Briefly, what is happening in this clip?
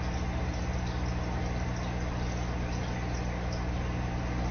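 Aquarium water bubbling and trickling steadily, over a low steady hum.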